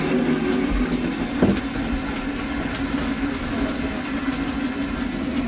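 Electric drain-cleaning machine running steadily, its cable turning in the kitchen drain line to break up a grease clog, with one short knock partway through.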